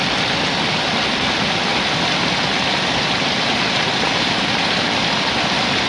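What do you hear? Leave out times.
Muddy rainwater runoff rushing and splashing over a small grassy bank and along a channel, mixed with heavy rain falling; a steady, even rush of water.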